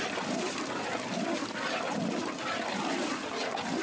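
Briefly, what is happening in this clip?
Goat liver pieces frying and bubbling in hot spiced masala in a large cooking vessel, stirred with a wooden paddle, an irregular wet sizzle and gurgle.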